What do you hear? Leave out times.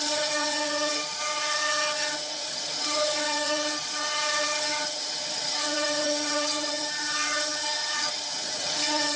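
CNC router spindle running and milling a carved relief into wood, a steady high hiss of cutting.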